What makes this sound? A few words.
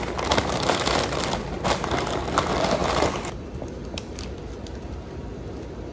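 paper bag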